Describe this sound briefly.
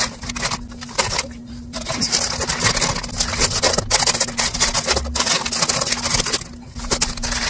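Grocery packages being handled and set on pantry shelves: irregular rustling, light knocks and clicks, over a steady low hum.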